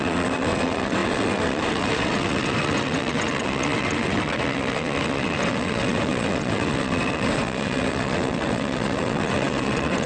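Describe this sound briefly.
Liebherr R 974 B crawler excavator's diesel engine running steadily while it works.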